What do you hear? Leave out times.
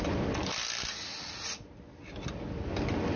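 Ratchet with a 14 mm socket on an extension loosening the bolts of the Toyota 2AR-FE engine's balance shaft assembly, in repeated spells of ratcheting with short pauses between.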